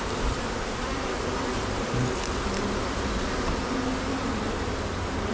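Honey bees buzzing steadily as a colony hums over a nucleus hive opened for inspection. A single short click sounds right at the start.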